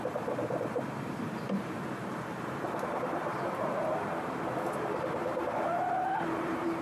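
Hens in straw nest boxes making low, rapid clucks, then a drawn-out call that rises in pitch about five and a half seconds in, the loudest sound here. A few light clicks near the end.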